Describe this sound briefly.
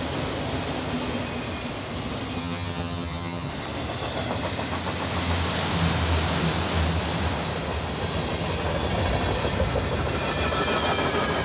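Freight train passing close by: steel wheels rumbling and clicking over the rails as autoracks, covered hoppers and tank cars roll past, a steady loud din.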